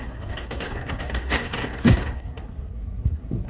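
Loaded metal shopping cart rolling over parking-lot asphalt, its wheels and wire basket rattling and clattering quickly. The rattle thins out after about two and a half seconds, over a steady low rumble.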